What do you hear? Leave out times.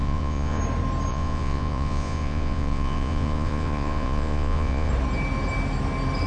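Heavy machinery running steadily, a constant high whine over a low hum, with a couple of brief dips in level, in the way of a rail-mounted car rolling on its track.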